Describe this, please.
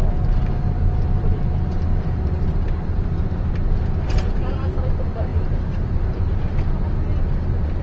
Sound effects > Vehicles
Travelling in the front of a bus. (Take 1) I made this recording while sitting in the front of a bus, just behind the driver, travelling from Manila to Palico, in the Philippines. One can hear the atmosphere in the vehicle, with the engine, the bumps of the road, the driver honking sometimes, as well as some people talking and/or eventually using their mobile phones to watch some videos or make some video calls (but nothing disturbing), and the doors of the bus opening and closing when someone comes in or exits. Recorded in August 2025 with a Zoom H5studio (built-in XY microphones). Fade in/out applied in Audacity.